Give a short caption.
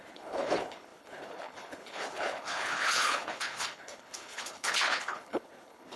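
Vinyl sheet flooring being worked into place.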